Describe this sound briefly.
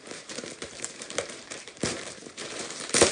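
White plastic mailer bag crinkling as it is handled and opened by hand.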